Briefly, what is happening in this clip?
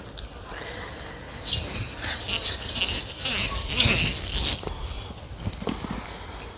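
Spiral compost aerator twisted and pulled through dry compost in a plastic bin.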